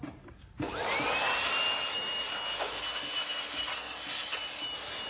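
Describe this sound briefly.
Light scraping and clicks of work on a brake drum.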